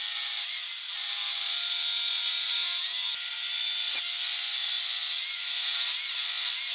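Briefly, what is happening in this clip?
Electric mitre saw running and cutting through a wooden handle blank: a steady high whine with the hiss of sawing.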